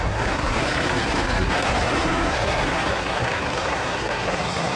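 A motor vehicle drives past close by on the street. Its engine and tyre noise swells, is loudest about two seconds in, then eases off.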